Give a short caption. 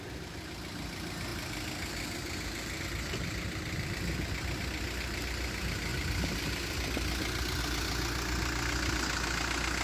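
Tram and street noise with a low rumble.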